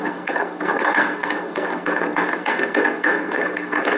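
Steel washers and nuts clicking and clinking as they are handled and fitted onto a beam trolley's center link, a run of light, irregular clicks.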